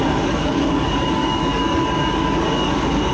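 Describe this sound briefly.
Barcelona Metro Line 1 Series 4000 train running at speed through a tunnel, heard from inside the carriage.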